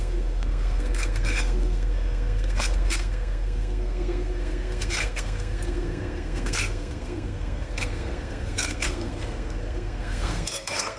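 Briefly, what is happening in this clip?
A kitchen knife cutting and prying into a pomegranate's rind around the crown: scattered sharp clicks and scrapes of the blade against the peel, over a low rumble.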